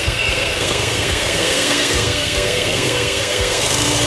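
Electric hand mixer running steadily, its beaters churning eggs into creamed butter and sugar in a glass bowl.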